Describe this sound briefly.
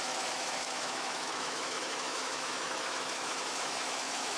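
John Deere 4840 tractor and forage harvester chopping corn, engine running steadily and growing louder.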